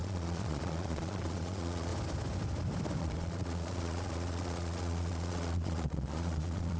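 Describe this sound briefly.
Robinson R22 helicopter in steady flight, heard from on board: an unbroken low drone of engine and rotor that holds level throughout.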